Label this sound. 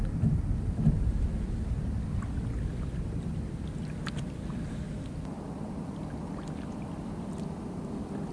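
wind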